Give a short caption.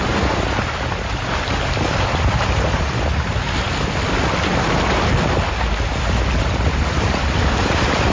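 Wind buffeting the microphone over small waves on open sea water, a steady rushing noise that swells now and then.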